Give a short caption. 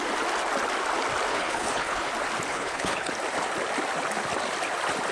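Shallow stream running over stones.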